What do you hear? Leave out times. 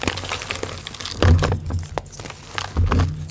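Blocks of gym chalk crushed and crumbled between the fingers.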